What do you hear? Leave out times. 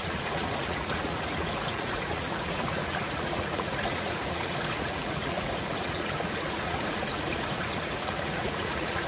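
Flowing water, a steady unbroken rush.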